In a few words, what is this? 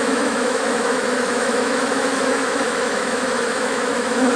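honeybees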